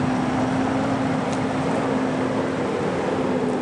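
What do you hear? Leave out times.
A large engine running amid a steady rushing noise.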